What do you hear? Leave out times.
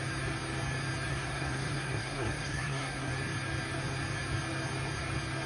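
Stand mixer motor running steadily at speed 4, kneading bread dough with its hook: an even hum with a faint high whine over it.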